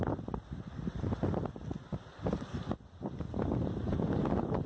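Wind gusting against the microphone, a low rumbling rush that swells and fades, dipping briefly about two and a half seconds in.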